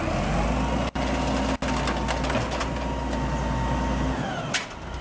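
Automated side-loader garbage truck running, a steady low engine hum under a thin steady whine as its hydraulic arm grabs and lifts a wheelie bin. Near the end the whine falls in pitch, the hum eases off, and there is a single knock.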